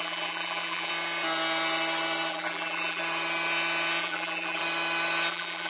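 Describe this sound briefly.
Gravity-feed spray gun on an air hose spraying finish, a steady hiss of air and paint over a steady whining hum.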